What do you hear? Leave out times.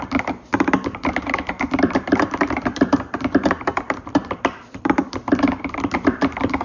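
Fast typing on a CoolKiller CK98 mechanical keyboard with clear keycaps: a dense stream of keystroke clacks, broken by several brief pauses.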